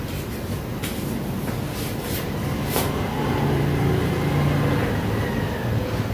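Steady low mechanical hum, growing slightly louder, with a few faint clicks in the first three seconds.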